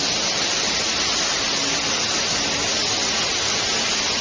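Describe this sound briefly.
A ceiling-tile roller coating line running: a loud, steady rushing noise from its motors and conveyors, with a faint low hum underneath.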